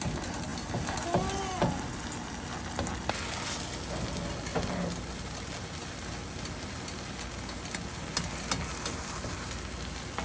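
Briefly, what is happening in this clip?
Omelet sizzling in a nonstick frying pan.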